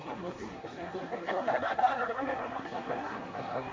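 Crowd chatter: several people talking at once, with no single voice clear.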